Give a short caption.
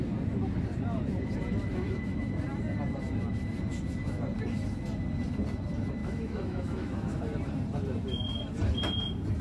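Metro train car running between stations, heard from inside the car.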